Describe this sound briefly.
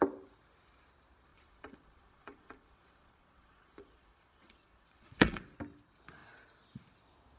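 A plastic cricket bat knocking several times as it is tapped down at the crease in the batting stance.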